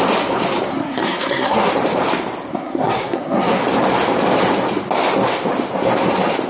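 Fireworks and firecrackers (cuetes) going off nonstop, a dense crackle of many small bangs that sound like gunshots, with one sharp, louder bang about five seconds in.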